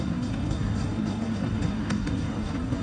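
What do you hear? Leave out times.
The engine of a 7¼ inch gauge miniature diesel-outline locomotive running steadily as the train travels along the track.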